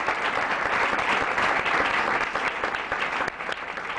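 Audience applauding: a dense wash of clapping that thins out to scattered separate claps near the end.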